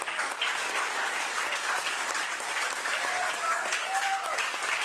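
Group applause: many hands clapping steadily, with a few voices calling out over it.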